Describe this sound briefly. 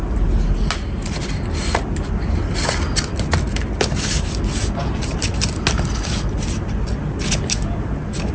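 Twist ring locks on a Sirui Traveler 5CX carbon fibre tripod leg being loosened by hand and the leg sections slid out. There is a run of small clicks and rubbing.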